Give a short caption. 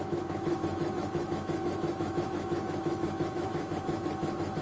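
CNY E900 computerized embroidery machine stitching a design in its hoop: a rapid, steady needle clatter over a motor whine.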